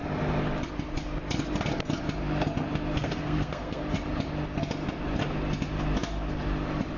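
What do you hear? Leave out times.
Microwave oven running with a steady loud hum, while popcorn kernels in a puffed-up microwave popcorn bag pop inside it in scattered sharp cracks.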